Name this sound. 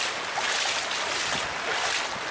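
wading footsteps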